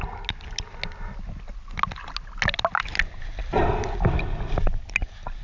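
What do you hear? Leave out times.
Water splashing and gurgling around a camera at the waterline, with scattered sharp clicks and knocks.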